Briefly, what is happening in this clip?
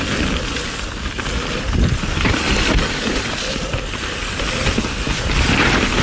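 Downhill mountain bike riding fast over rough dirt singletrack: continuous tyre and trail noise with frequent sharp clattering and rattling over bumps, under a low rumble of wind on the microphone.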